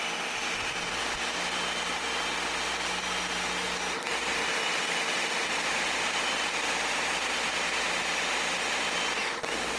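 Ninja Professional BL660 blender running steadily with a hum and whir, its blades churning frozen strawberries, orange sherbet and orange juice in the 72-ounce pitcher. The motor note dips briefly about four seconds in and again near the end.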